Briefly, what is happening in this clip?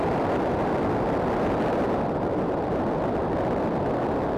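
Steady, loud rushing noise heard from a camera riding on a SkyCruise 2400 electric RC plane in flight: airflow over the airframe mixed with its drive noise, with no clear pitch and no change in level.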